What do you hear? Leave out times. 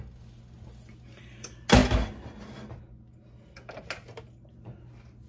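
A knock.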